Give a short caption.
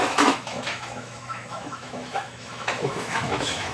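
Cardboard box and packing materials being handled: irregular rustling and scraping strokes.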